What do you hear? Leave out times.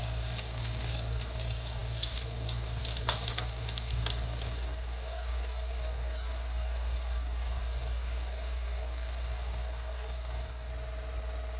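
Flour-battered tempe sizzling and crackling as it fries in hot oil.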